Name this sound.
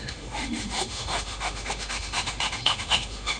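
fish scaling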